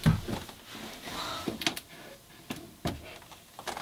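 A run of short knocks and thumps, about six or seven spread irregularly, in a small enclosed room, like a door or cupboard being handled.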